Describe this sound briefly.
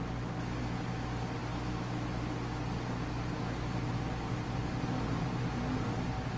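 Aquarium pump humming steadily.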